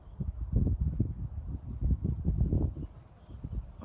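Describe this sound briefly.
Wind buffeting a phone microphone outdoors, a rumble that rises and falls in gusts.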